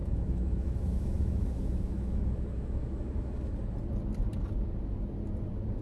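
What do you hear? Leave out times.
Car driving at a steady speed, heard from inside the cabin: an even low engine and road rumble.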